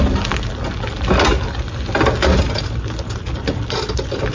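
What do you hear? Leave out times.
Beaten eggs frying in vegetable oil in a pan with a soft, steady sizzle.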